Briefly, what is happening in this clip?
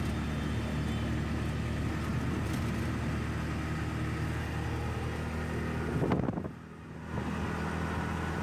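Auto-rickshaw engine running steadily at high speed with road and wind rush, heard from inside the cabin.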